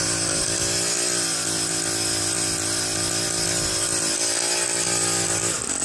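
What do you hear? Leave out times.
Toyan FS-S100 single-cylinder four-stroke nitro model engine running while driving a small water pump. It revs unevenly.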